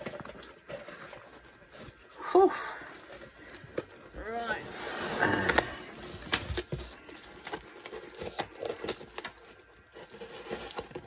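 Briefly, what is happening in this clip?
Packaging being unwrapped by hand: tape and paper wrapping tearing and crinkling, with a few sharp knocks.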